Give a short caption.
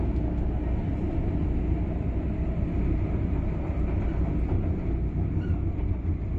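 MTR M-Train electric multiple unit running, heard from inside the passenger car: a steady rumble of wheels and running gear with some rail clatter.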